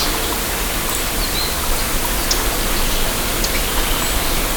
(bianaural) sharp corner of the trail. water is dugging deep depressions into the rock and flowing constantly with myriads of trickles. very peaceful atmosphere and soothing sounds of nature.
May 2015